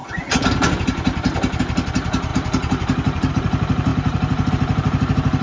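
Small gasoline engine of a Woodland Mills HM122 bandsaw mill starting up, catching under half a second in, then idling steadily with an even firing beat. It is warming up at idle before the throttle is applied.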